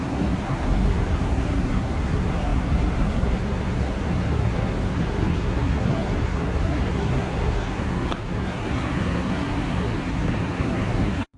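Strong wind buffeting the microphone over ocean surf, a loud steady rushing hiss with a fluttering low rumble. It drops off suddenly near the end to a much quieter background.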